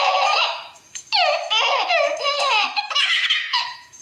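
A baby laughing in repeated high-pitched bursts of giggles, with a short break about a second in.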